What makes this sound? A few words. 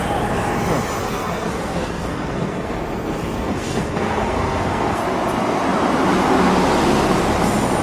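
train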